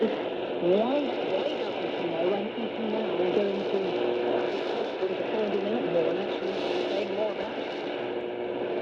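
BBC World Service shortwave broadcast on 7300 kHz played through a Radiwow R-108 portable receiver's speaker: a man's voice talking under static hiss, with two steady whistle tones beneath it.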